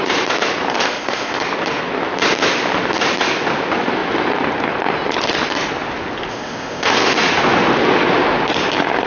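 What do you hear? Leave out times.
Fireworks display: a rapid, continuous barrage of bangs and crackling from aerial shells bursting.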